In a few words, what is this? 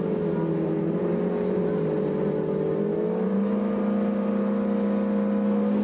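drag car engine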